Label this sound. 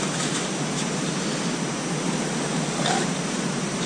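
room tone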